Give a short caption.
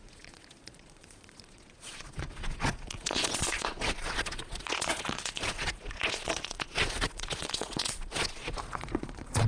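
Clear slime with gold glitter being stretched, squeezed and pulled apart by hand, with dense crackling and popping.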